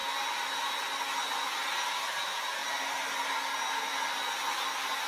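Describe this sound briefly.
Handheld hair dryer running steadily on a wet watercolour painting to dry it: a constant rush of air with a faint steady whine.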